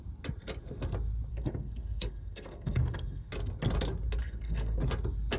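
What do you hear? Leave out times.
Irregular metal clicks and clinks as a 9/16 wrench loosens the bolt of a steel hinge pin puller and the tool is worked off a van's side door hinge.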